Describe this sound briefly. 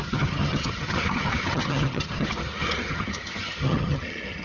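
Mountain bike rolling over loose rocks.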